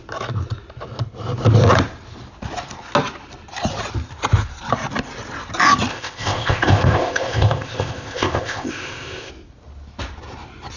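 A knife slitting the packing tape on a corrugated cardboard box, then the cardboard flaps being pulled open: irregular scraping and rasping with sharp knocks, loudest about one and a half and five and a half seconds in.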